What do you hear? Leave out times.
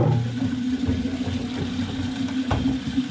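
Tap water pouring in a steady stream into a stainless steel pot.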